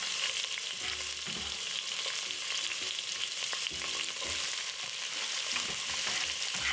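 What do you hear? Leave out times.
Chopped peppers, onion and tomato frying in hot olive oil in a tall metal pot: a steady sizzling hiss with scattered clicks and soft knocks.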